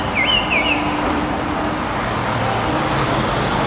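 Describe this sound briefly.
Red single-deck London bus turning and driving past on a city street.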